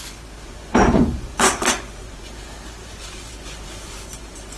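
A short hiss of cooking spray at the start, then a sharp knock about a second in and two quick sharp clicks just after. The rest is faint rubbing as a cloth wipes the oil over a metal circle cutter.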